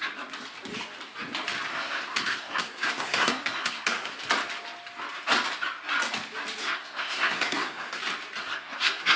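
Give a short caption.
Two English bull terriers wrestling in play: a dense, unbroken run of short, rough dog noises. It is good-natured play, not a real fight.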